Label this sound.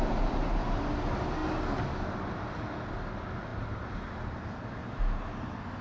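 truck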